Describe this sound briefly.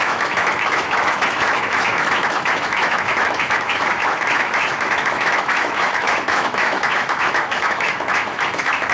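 Audience applauding.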